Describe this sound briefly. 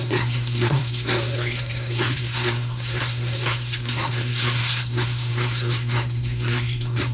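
Eating by hand in disposable plastic gloves: the gloves crinkle and the food is pulled apart, with chewing, in a scatter of small crackles and clicks.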